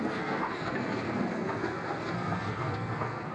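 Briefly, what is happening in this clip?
Boeing-Vertol light rail vehicle running on street track, with a motor whine that glides up and down in pitch several times and steady wheel-on-rail noise.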